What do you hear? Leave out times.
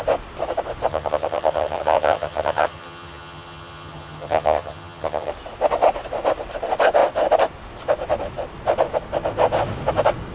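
Writing on paper: quick scratchy strokes in bursts.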